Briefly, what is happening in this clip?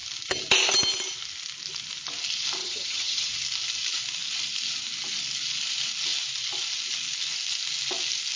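Cubed boiled potatoes frying in ghee in a nonstick pan: a steady sizzle, with a wooden spatula scraping and knocking against the pan now and then.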